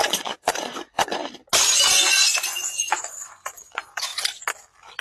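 Glass mason jar full of small beads tumbling down concrete steps, knocking on the steps about every half second, then shattering about one and a half seconds in with a long ringing crash. Scattered beads and shards patter and click across the steps afterwards.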